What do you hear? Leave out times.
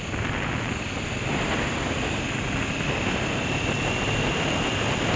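Wind rushing over the microphone of a moving Honda CB500 motorcycle, with its parallel-twin engine running steadily underneath.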